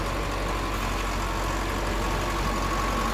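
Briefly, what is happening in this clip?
Komatsu D20P bulldozer's diesel engine running steadily.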